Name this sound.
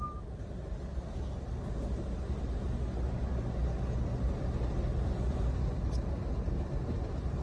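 motorcycle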